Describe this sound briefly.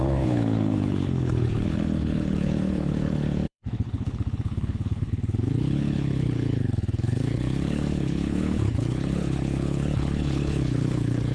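Honda XR dirt bike's single-cylinder four-stroke engine under riding load, its revs rising and falling again and again with the throttle.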